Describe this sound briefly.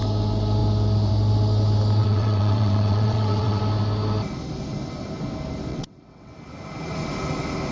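Jet airliner engines at taxi idle.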